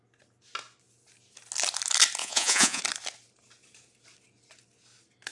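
Trading cards sliding and flicking against each other as a stack is flipped through by hand. There is a short click about a second in, a rustle lasting about a second and a half around the middle, then a few light ticks.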